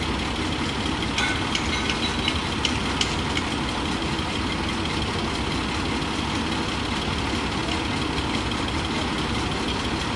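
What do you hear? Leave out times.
Crane-mounted drilling rig's diesel engine idling steadily.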